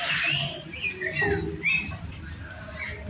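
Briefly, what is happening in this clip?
Small birds chirping and twittering throughout.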